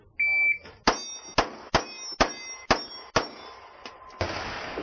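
A shot-timer beep, then six quick 9mm Glock pistol shots about half a second apart, with steel plate targets ringing after the hits. A stretch of hiss follows near the end.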